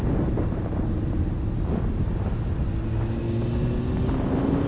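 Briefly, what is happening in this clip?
Sport motorcycle engine idling.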